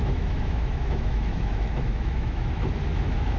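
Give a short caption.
Steady cabin noise in a 2009 Subaru WRX S: the turbocharged flat-four at low revs off the throttle, with tyres hissing on a wet track surface as the car slows.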